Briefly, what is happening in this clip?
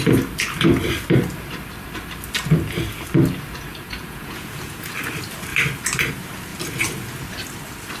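Metal fork and knife clinking and scraping against a glass plate while cutting an omelette.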